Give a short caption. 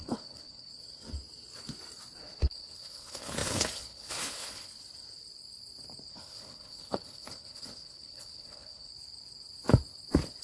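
Irregular sharp knocks, snaps and rustles of cassava being dug up, as soil is broken and the roots are pulled free by hand and machete. Insects chirr steadily and high-pitched underneath.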